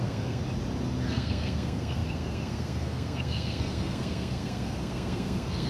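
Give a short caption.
Wind blowing across the microphone in a steady rush.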